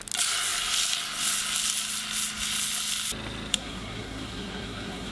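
Steak sizzling as it is laid on a grill over a wood fire, a loud even hiss that cuts off suddenly about three seconds in. After that comes a steady low hum.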